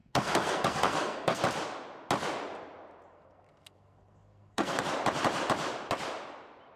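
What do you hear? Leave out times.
Rapid handgun fire from a CZ pistol: strings of quick, closely spaced shots.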